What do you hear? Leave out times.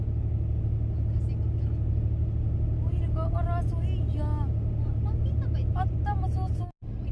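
Semi truck's engine and road noise heard inside the cab at highway speed: a loud, steady low drone, with faint voice-like sounds now and then.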